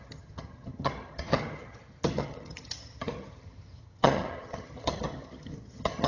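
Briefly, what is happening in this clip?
Fuel pump lock ring clinking and scraping against the fuel tank's lock-ring supports as it is worked into place by hand: irregular clicks and knocks.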